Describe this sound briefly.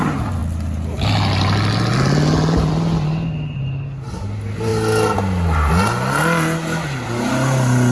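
Rally car engines revving hard as cars pass one after another on gravel, among them a Ford Falcon and a Peugeot pickup.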